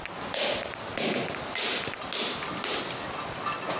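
Fresh coconut struck repeatedly with a heavy knife to crack its shell open: a series of sharp knocks, about one every half second, ending about three seconds in.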